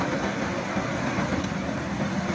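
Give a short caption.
Case compact track loader's diesel engine running under load, driving a Centerline HS-57 manhole cutter whose toothed ring grinds a circle through the asphalt around a manhole. The result is a dense, even noise without pauses.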